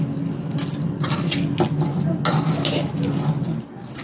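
Puffed rice rustling and pattering as it is tossed and mixed in a stainless steel bowl, with irregular sharp clinks against the bowl. A steady low hum runs underneath and stops shortly before the end.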